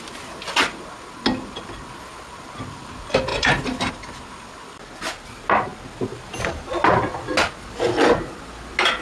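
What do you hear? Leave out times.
Irregular clunks, clicks and knocks of metal and wooden workshop parts being handled and set in place, as a power tool with a metal base plate is fitted to a lathe.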